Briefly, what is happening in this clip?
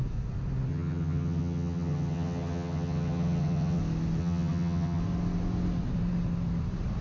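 Hyundai i20 N's turbocharged 1.6-litre four-cylinder engine heard from inside the cabin under steady throttle.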